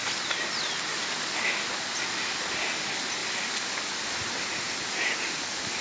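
Countryside ambience: a steady high insect drone with a few short bird calls scattered through it.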